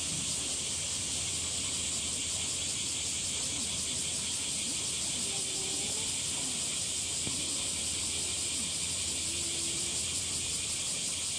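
Chorus of cicadas: a steady, high-pitched buzzing hiss.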